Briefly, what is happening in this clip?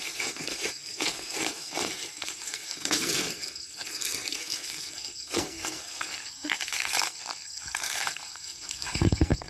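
A blade chopping into a banana plant's soft, fibrous trunk: irregular knocks, some single and some in quick runs, with rustling and tearing of banana leaves and stalk sheaths. Insects chirr steadily in the background.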